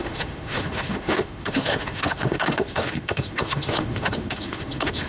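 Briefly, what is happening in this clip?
Stones and gravel clattering and scraping as stony ground is dug and cleared around a pipe, in many quick, irregular clicks and knocks.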